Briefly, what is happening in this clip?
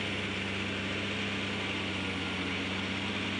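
Caterpillar 14H motor grader's diesel engine running at a steady, even pitch while its blade cuts the soil.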